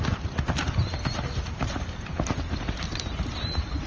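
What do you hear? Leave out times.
Hoofbeats of a Quarter Horse gelding galloping on arena dirt, a quick irregular run of faint thuds as it weaves through a line of poles.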